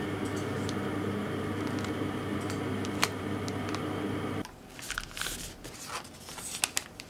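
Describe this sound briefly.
A steady low machine hum with a few fixed tones in it, like an electric appliance running.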